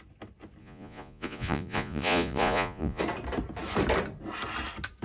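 Hard plastic of a clear storage box being handled while an electrical cable is fed through holes in it: a quick string of clicks, taps and knocks that starts about one and a half seconds in.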